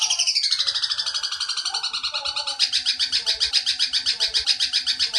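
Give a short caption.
Long-tailed shrike (candet) giving a fast, rapid-fire run of repeated chattering notes in imitation of oriental dollarbird (tengkek buto) calls.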